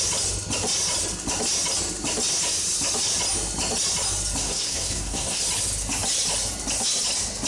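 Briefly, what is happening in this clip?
Automatic hardware-parts counting and bagging machine running, cycling at about 76 bags a minute.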